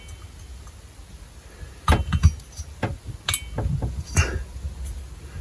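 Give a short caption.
Scattered light metal clicks and taps, a few with a short ring, as a new cylinder is fitted down over the piston of a Stihl MS170 chainsaw engine.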